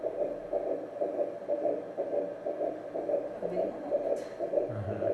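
Pulsed-wave Doppler heartbeat sound from a Samsung ultrasound machine during a transvaginal scan of a six-week embryo: a fast, even pulse of about two beats a second. It is a fast embryonic heart rate of about 123 beats per minute, normal for this stage of pregnancy.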